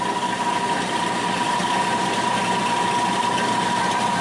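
Small milling machine running with an end mill facing off the rusty cast-iron top of a shallow-well pump body: a loud, steady machining whine with one strong high tone.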